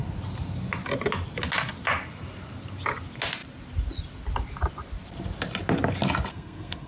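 Irregular sharp clicks and light handling rattle as alligator clips are unclipped and wire is handled and unwound from a wooden batten, with a dull low bump about three and a half seconds in.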